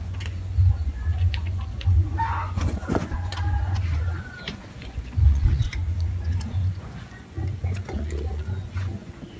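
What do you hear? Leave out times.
Cats eating dry kibble from a tray: scattered small crunches and clicks, irregular rather than rhythmic, over a low rumble.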